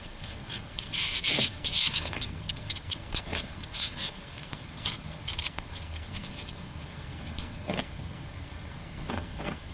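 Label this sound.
rustling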